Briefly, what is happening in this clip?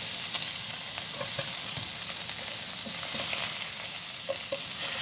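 Beef chunks sizzling as they fry in a nonstick pot, stirred and turned with a silicone spatula, with scattered light scrapes and taps over a steady hiss.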